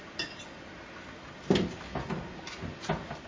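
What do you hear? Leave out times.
Hard ceramic and plastic items clinking and knocking as they are handled and set down.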